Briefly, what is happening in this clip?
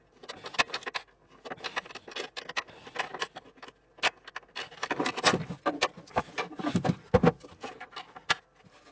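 Irregular clicks, taps and rustling of close hand work as a mounting screw is fastened on an inverter/charger in a tight locker.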